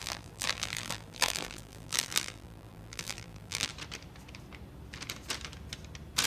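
A run of irregular sharp clicks and crackles, a few each second, that stops about six seconds in.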